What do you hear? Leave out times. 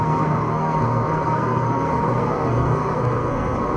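Snowmobile engine running steadily while towing a snowboarder on a rope, a steady high whine over the lower engine note.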